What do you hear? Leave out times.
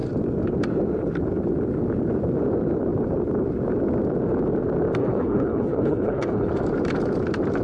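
Enduro mountain bike ridden fast down a rough dirt singletrack: a steady rumble of knobbly tyres on dirt, with quick rattles and knocks from the chain and frame over roots and stones.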